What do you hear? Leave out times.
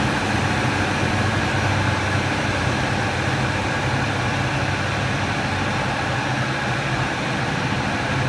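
PVC cable extrusion line running: a steady hum of motors and drives, with several constant tones over even machine noise.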